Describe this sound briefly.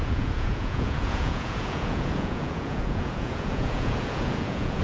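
Ocean surf washing in over rocks and breaking, swelling and easing, with wind buffeting the microphone in a steady low rumble.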